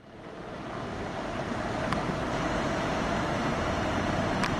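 Steady engine and road noise of a running car, heard from inside the cabin. The sound rises from silence over the first second, and two faint ticks sound about two seconds in and near the end.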